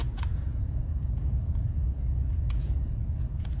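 A steady low rumble, with a few faint small clicks as a fingernail works the tweezers out of the slot in a Swiss Army knife's plastic scale, the last near the end as they come free.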